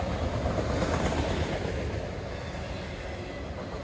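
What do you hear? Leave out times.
Autorack cars of a freight train rolling past close by.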